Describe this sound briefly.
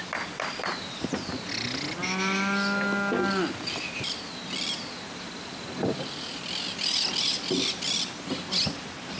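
Cattle mooing.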